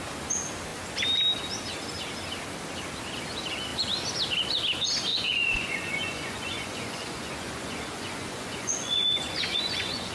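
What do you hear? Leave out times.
Small birds chirping and twittering in scattered short bursts over a faint steady hiss.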